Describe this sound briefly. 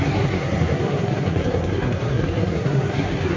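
An engine idling steadily: a low, even hum with a fast pulse.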